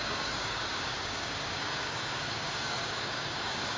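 Steady high hiss of outdoor background noise with no separate events; no sound from the grooming monkeys stands out.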